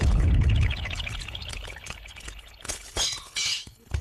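A heavy thud about a quarter-second in, followed by a rush of splashing, pouring-like noise that fades, then a bright metallic ring a little after three seconds in.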